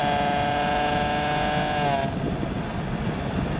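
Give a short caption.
Saturn car's engine noise picked up by the AM radio and played loudly through the car's speakers: a whine with many overtones that rises and falls with engine revs.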